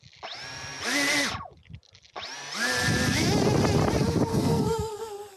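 Twin brushless motors with propellers on a hand-launched FPV flying wing: a short spin-up with a rising whine that cuts off after about a second, then a second spin-up to full throttle with a rush of noise, settling into a lower, wavering steady whine near the end as the wing flies off.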